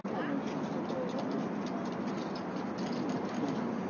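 Busy pedestrian street ambience: a steady hubbub of passers-by's voices and city noise, with no trombone or guitar playing. A short bump and cut-out in the first split second.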